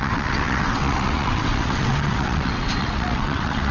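Steady background noise of road traffic, with one faint click about three seconds in.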